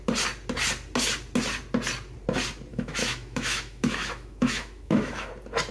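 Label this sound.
spoon scraping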